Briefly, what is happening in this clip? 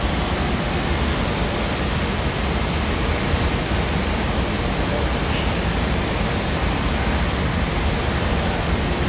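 Steady loud roar of a glassworks floor: furnace burners and large cooling fans running without a break.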